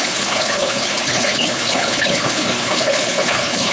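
Water in a saltwater aquarium trickling and splashing steadily, with many small drip-like ticks.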